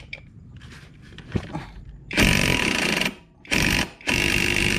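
Cordless impact wrench hammering in three bursts, starting about halfway in, loosening the drive pulley (variator) nut on a scooter's belt-drive transmission. A few light clicks of tool handling come before it.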